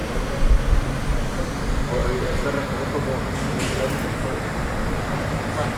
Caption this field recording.
Descripción, Sonido tónico: Balcón bloque 12, Señal sonora: Grabado por Santiago Londoño Y Felipe San Martín